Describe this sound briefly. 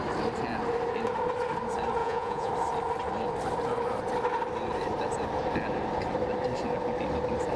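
Rapid-transit train heard from inside a moving passenger car: a steady rumble and rattle of the wheels on the track, with steady whining tones from the running gear.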